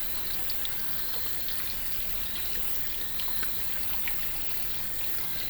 成福道路, Fuxing Dist., Taoyuan City - Cicada cry
Cicada cry, Traffic sound
Taoyuan City, Taiwan, 10 August 2017